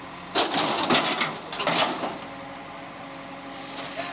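JCB backhoe loader running while its bucket crushes an auto-rickshaw's body. About half a second in there is a burst of crunching and cracking that lasts a second and a half, then the engine runs steadily. More crunching starts near the end.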